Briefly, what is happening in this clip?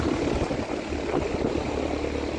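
Bryant Legacy Line 214DNA heat pump outdoor unit running in dry defrost.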